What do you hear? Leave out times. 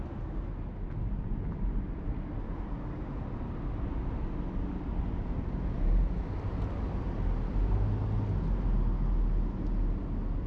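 Road traffic on a city street: a steady rumble of car engines and tyres.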